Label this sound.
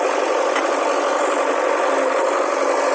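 backhoe loader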